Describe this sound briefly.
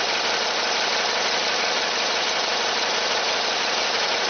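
Briggs & Stratton riding-mower engine running steadily at close range, just after being started.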